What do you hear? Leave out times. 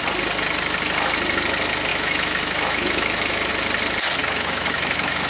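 A boat's inboard engine running steadily in the engine compartment.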